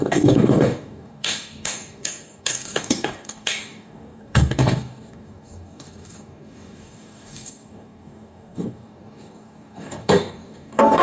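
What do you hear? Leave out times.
Thin steel transformer laminations clinking and clattering as they are worked loose from the core and dropped into a plastic bin. The sound comes in irregular clusters of sharp metallic clinks with short pauses, and there are a few duller knocks among them.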